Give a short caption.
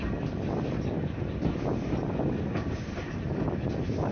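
Passenger train carriage running along the line, heard from an open window: a steady rumble with wheels clicking and clattering over the rail joints.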